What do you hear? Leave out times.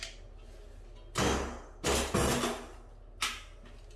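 Irregular knocks and clatter of hand tools and small wooden pieces being handled and set down on a ceramic tile floor, with a few short scrapes.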